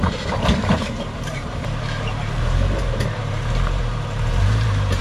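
Jeep Cherokee XJ engine working under load as it crawls up a rock ledge, a low drone that revs up twice. There are a few sharp knocks near the start.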